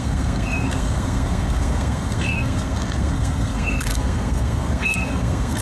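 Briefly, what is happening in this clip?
Quokka eating a piece of fruit close to the microphone, with soft clicking chews over a steady low rumble.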